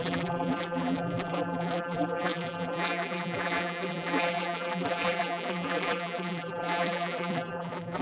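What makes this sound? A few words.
motorcycle engine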